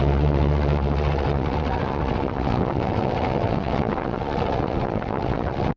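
Motorboat engine running with wind buffeting the microphone; the sound cuts off suddenly near the end.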